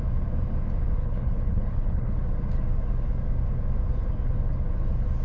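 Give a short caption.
Scania S500 truck's diesel engine running steadily, heard from inside the cab as the truck moves off slowly.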